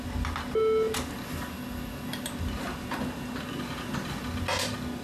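A few faint, scattered clicks and ticks over a low steady hum, with a brief short tone about a second in.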